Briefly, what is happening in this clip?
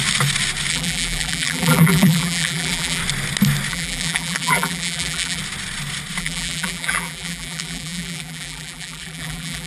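Wind buffeting the microphone over the rumble of a DN iceboat's runners on the ice, with several sharp knocks and thumps.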